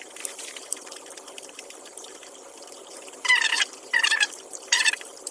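Small clicks and smacks of rice and adobo chicken gizzards being eaten by hand, with chewing, over a steady low hum. About three and a half seconds in come three short high-pitched cries, the loudest sounds here.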